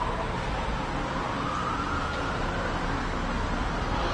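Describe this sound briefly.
Fire department paramedic sirens wailing, gliding down.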